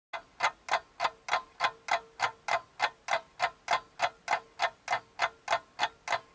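Clock-like ticking, about three even ticks a second, beginning after half a second of silence, over a faint steady tone.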